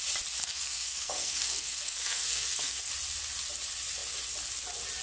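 Chopped onions sizzling in hot oil in a stainless steel kadai, stirred with a spatula that scrapes and clicks against the pan. The steady sizzle eases slightly near the end.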